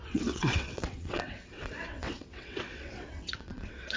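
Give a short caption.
Close-miked biting and chewing of fried shrimp breaded in crushed Cheetos: sharp crunches scattered all through.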